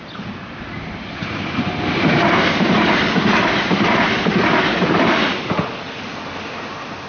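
A train passing the level crossing: the sound swells, is loudest for about four seconds with a regular clatter of the wheels over the rails, then falls off and fades away.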